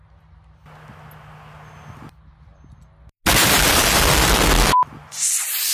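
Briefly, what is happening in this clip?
Model rocket launch.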